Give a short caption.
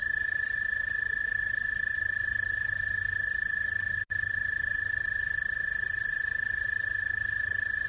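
Frogs calling in a continuous high trill with no break, several voices overlapping at slightly different pitches.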